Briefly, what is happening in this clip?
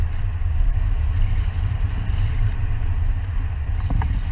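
Wind buffeting the microphone of a pole-mounted camera during a tandem paraglider flight: a steady, heavy low rumble with a rushing hiss above it.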